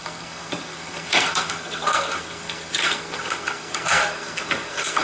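Scattered small clicks and rustles of hands working a smoke detector's wires and a plastic wire nut, about seven short sounds from one and a half seconds in, over a faint steady hum.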